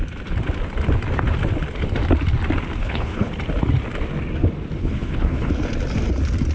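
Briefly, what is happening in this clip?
Mountain bike riding fast over a dirt trail, heard from a camera on the rider: a steady rumble of wind on the microphone and tyres on dirt, with frequent sharp clicks and rattles from the bike over bumps.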